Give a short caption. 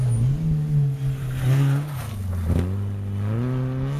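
Rally car engine taking a corner.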